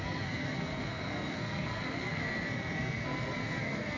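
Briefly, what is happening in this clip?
A plastic pelletizing line (conveyor, extruders and strand pelletizer) running under power.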